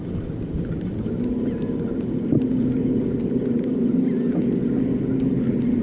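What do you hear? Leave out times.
Wind buffeting the microphone over choppy water lapping at a small boat.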